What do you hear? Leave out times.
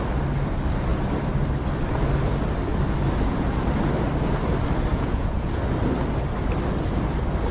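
Passenger ferry under way: its engine drones with a steady low hum while water rushes along the hull and wind buffets the microphone.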